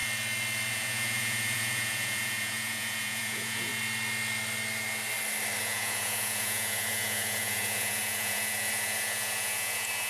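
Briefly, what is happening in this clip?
Walkera HM 5G6-1 micro RC helicopter flying: the steady whine and buzz of its electric motors and spinning rotors.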